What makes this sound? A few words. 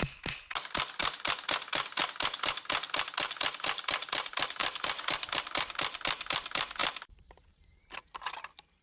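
BB gun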